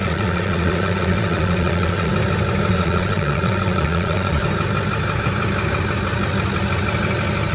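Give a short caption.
Ford 6.4 L Power Stroke V8 turbodiesel running.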